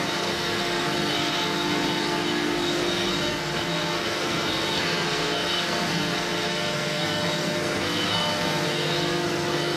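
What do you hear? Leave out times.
Automatic-tool-change CNC router machinery running: a steady hum with several held tones.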